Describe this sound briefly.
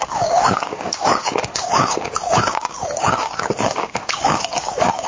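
Close-miked crunching and chewing of hard mini candies: a dense, irregular run of crisp cracks.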